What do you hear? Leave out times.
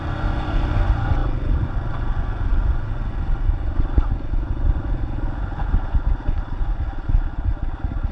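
Yamaha XT250's single-cylinder four-stroke engine running as the motorcycle rides along.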